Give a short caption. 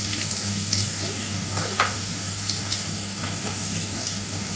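Minced garlic sizzling in hot oil in a steel wok, stirred with a wooden spatula that scrapes now and then.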